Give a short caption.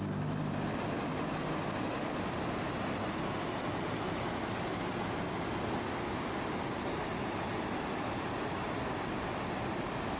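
River water rushing over shallow rapids and rocks, a steady even hiss.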